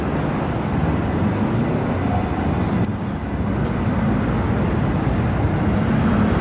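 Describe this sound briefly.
JR West 323 series electric train passing close by, its wheels running over the rails with a steady whine riding on top.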